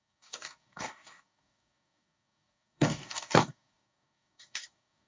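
A paper drawing pad being handled and laid on a table: a couple of brief rustles, then a louder double thump about three seconds in as it is set down, and a light tap near the end.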